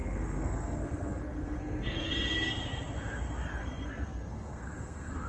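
A steady low rumble, with a crow cawing in a rapid series of caws from about halfway through.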